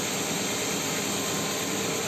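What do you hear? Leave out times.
Band sawmill running steadily at full power, its blade sawing lengthwise through a mahogany log.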